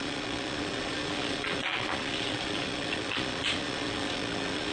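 A handful of light clicks and clatters as a blown fuse is handled at a power supply's fuse holder, the loudest about two seconds in, over a steady electrical hum.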